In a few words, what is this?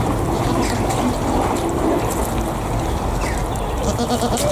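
goat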